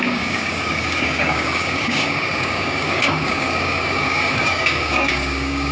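Komatsu PC200 hydraulic excavator's diesel engine running under load with a steady high whine, its deep note swelling again near the end as the bucket works. Scattered sharp cracks and knocks of branches and wood breaking under the bucket.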